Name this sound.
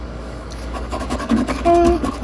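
scratch-off ticket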